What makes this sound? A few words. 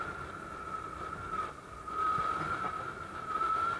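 motorcycle engine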